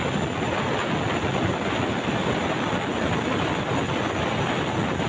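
Sawmill saw ripping a squared red meranti timber into boards, a loud, steady machine-and-cutting noise with no let-up.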